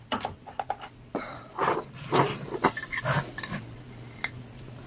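Irregular small clicks, taps and short scrapes of hands handling a siren horn's black plastic housing, speaker driver and wires on a tabletop, busiest in the middle.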